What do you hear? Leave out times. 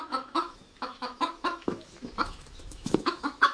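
A chicken clucking.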